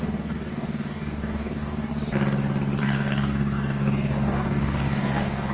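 An engine running steadily, its note getting louder about two seconds in.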